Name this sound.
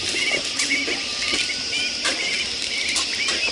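insects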